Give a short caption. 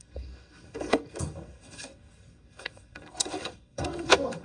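A scattered run of short, sharp clicks and knocks from handling a capsule coffee machine, its top lever opened and shut to load a capsule.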